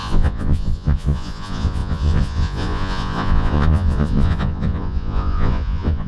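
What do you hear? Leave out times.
Footsteps crunching over a gravel beach while a Viking Pro-fish 440 plastic kayak is hauled across the stones, its hull scraping, with wind buffeting the microphone.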